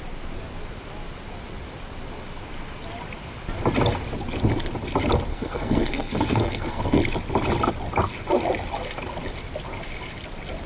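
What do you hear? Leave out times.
Wind and water noise around a kayak on choppy water.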